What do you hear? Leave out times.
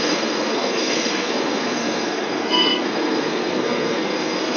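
Cabin noise inside a moving Volvo B9TL double-decker bus: a steady rush of its six-cylinder diesel engine and road noise.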